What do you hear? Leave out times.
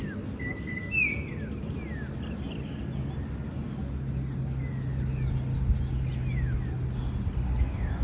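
Outdoor rural ambience: a steady low background rumble with a thin, steady high whine, and birds chirping briefly a few times.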